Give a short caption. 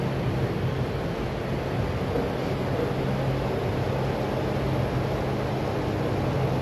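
Steady low hum with an even hiss, as from a ventilation system.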